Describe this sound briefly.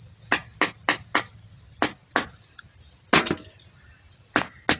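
Coconut-shell moulds being knocked to tap out set palm jaggery (karupatti) cakes.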